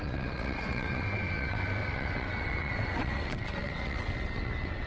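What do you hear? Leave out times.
Helicopter noise inside the cockpit in flight.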